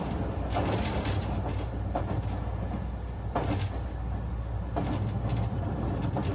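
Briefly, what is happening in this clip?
JR West 221 series electric train running, heard from inside motor car Moha 221-66: a steady low rumble with irregular clacks of the wheels over rail joints.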